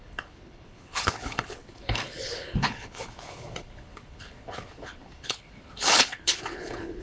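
Paper and card being handled on a work table: scattered short taps and rustles, with a longer rustle about two seconds in and a louder one about five and a half seconds in.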